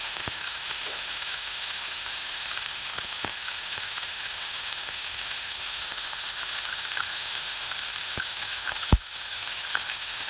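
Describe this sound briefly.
Whole Japanese freshwater crabs (sawagani) deep-frying in a small pot of oil: a steady high sizzle with scattered sharp pops.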